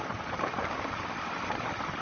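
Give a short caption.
Steady engine and road noise of a moving vehicle, even throughout with no sudden events.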